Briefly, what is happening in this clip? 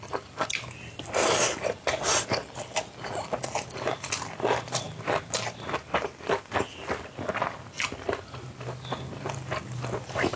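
Close-miked chewing and mouth smacks of a person eating curry-soaked rice and mutton by hand: a dense, irregular run of sharp clicks and smacks.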